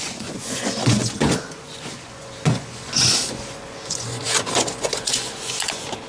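Cardboard shipping carton being opened and handled: a string of sharp knocks and thuds with a brief rustle of packaging.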